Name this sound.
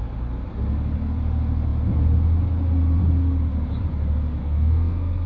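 excavator engine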